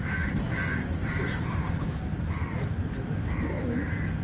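Crows cawing: a string of short, repeated caws, some coming in quick pairs with brief pauses between groups, over a steady low background rumble.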